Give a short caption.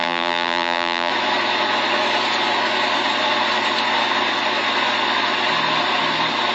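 Boat engine running steadily under a loud, even rushing noise.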